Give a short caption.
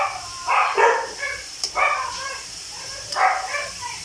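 A dog barking repeatedly, about eight short barks at uneven intervals, with a few light clicks of metal tongs against the wok.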